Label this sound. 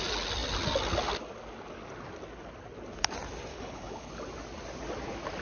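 water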